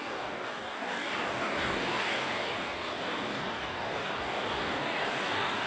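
Steady rushing of open water with wind on the microphone, swelling and easing slowly; no engine note stands out.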